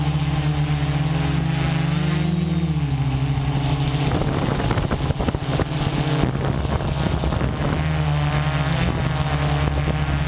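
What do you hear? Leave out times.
Quadcopter's electric motors and propellers running, a steady pitched buzz that wavers as the throttle changes.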